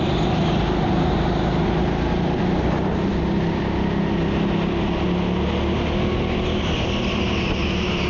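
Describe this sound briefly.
Racing go-kart engine running hard through a lap, a steady buzzing note that wavers a little with the throttle.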